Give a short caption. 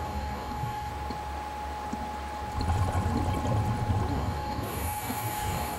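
Scuba diver breathing through a regulator, heard underwater.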